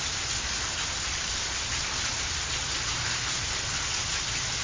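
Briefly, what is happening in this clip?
Steady rain falling on a soaked lawn with standing puddles, an even hiss of drops.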